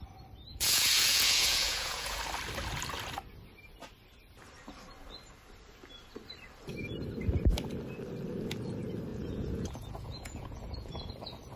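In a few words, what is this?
knife chopping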